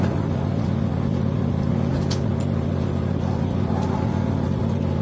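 Corded electric hair clipper running with a steady low buzz.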